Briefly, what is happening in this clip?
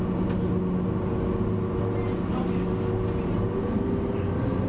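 SeaBus passenger ferry's engines running steadily, a loud drone with several steady hum tones.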